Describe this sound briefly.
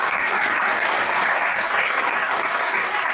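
Applause from councillors and audience in a council chamber: steady, sustained clapping by many hands.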